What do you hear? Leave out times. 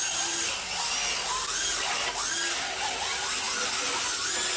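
Electric motors of 1/10 scale RC drift cars whining, the pitch rising and falling again and again as the cars accelerate and ease off through the drifts, over a steady hiss.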